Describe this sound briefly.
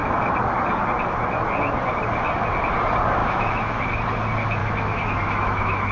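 Evening outdoor ambience: a steady, high chirring chorus over a low hum, with the faint, tinny sound of a drive-in speaker playing movie-trailer audio.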